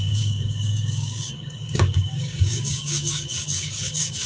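Wooden rolling pin rolling a round of dough on a stone countertop: a soft rubbing that comes in regular back-and-forth strokes, with a single click about two seconds in.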